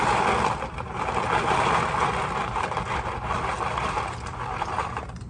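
Dry tri-colour rotini pouring out of a cardboard box into a pot of boiling water: a continuous rattling rush that wavers and dips briefly near the end.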